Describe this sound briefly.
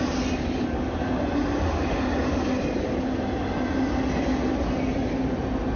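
Autorack freight cars rolling past at close range: a loud, steady rumble of steel wheels on the rails with a constant low hum.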